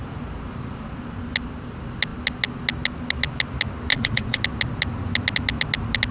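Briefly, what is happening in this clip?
Phone keypad clicks as a text message is typed.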